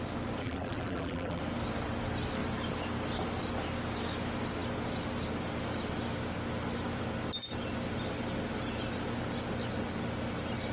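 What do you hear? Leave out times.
4-ton R-22 air-conditioner condensing unit running with its compressor on, a steady hum.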